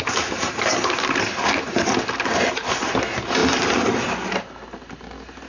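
Cardboard rustling and scraping as a boxed product is slid and lifted out of a cardboard shipping carton by hand, with irregular small knocks and crinkles; it stops about a second before the end.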